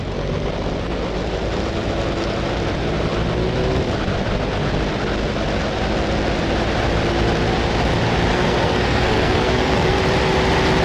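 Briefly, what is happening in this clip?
Sport bike engine accelerating through the gears, its pitch rising and stepping with each shift, heard from a camera mounted low on the motorcycle, with wind and road noise building as speed climbs.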